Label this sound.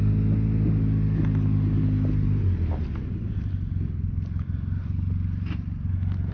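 footsteps, engine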